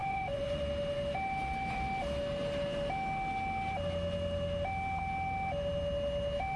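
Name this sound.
crossing alarm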